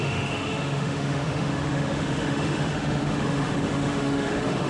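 Steady mechanical hum with an even noise over it, like machinery running, with no distinct knocks or strikes.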